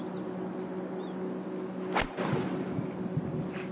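Golf iron striking the ball on a fairway approach shot: one sharp, crisp click a little over two seconds in, over a quiet outdoor background with faint bird chirps in the first second.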